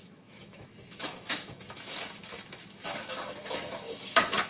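Groceries being handled and packed into a freezer: scattered rustles and light knocks, then a couple of sharper knocks near the end.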